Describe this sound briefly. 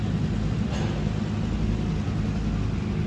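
Diesel engines of a Cat mini excavator and a dump truck running steadily with a low drone.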